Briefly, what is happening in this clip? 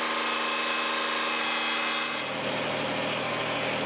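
Kubota BX25 compact tractor's three-cylinder diesel engine running steadily while the front loader is worked.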